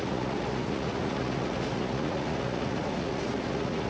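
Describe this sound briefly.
Steady machine drone with a low hum.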